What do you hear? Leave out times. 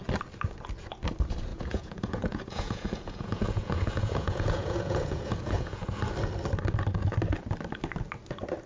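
Fingers tapping and scratching on a Funko Pop's cardboard box and clear plastic window held close to the microphone: a dense run of small crisp clicks.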